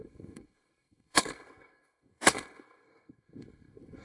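Two shotgun shots about a second apart, each with a short echo trailing off.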